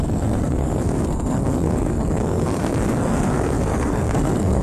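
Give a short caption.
Constant loud rush of air over the onboard camera's microphone of a Multiplex Cularis model glider in flight, with a thin steady high whine above it.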